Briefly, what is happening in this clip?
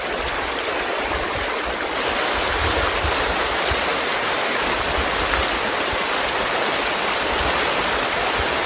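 Small creek running with a steady rush of water, with low rumbles of wind on the microphone now and then.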